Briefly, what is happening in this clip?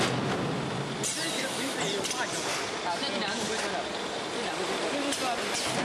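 Drop-type case packer and conveyor for 5-litre plastic jugs running, with steady loud machine noise.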